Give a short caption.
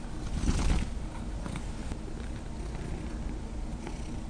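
Domestic cat purring steadily while it is stroked and its ears are rubbed, with soft rustling of fur under the hands.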